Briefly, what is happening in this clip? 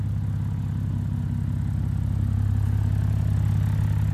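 BMW M5's engine idling steadily with the hood open.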